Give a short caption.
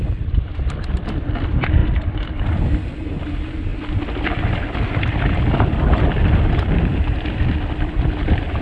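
Mountain bike riding over a rough, stony dirt trail: tyres crunching on loose gravel and the bike clicking and rattling over the bumps, with wind noise on the microphone.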